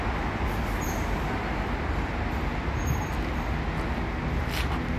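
Steady low rumble of outdoor street and traffic noise, with a short rustle about five seconds in.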